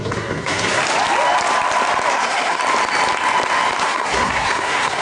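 Audience applause breaking out about half a second in, dense fast clapping that keeps up, with one long steady high note held over it for a few seconds.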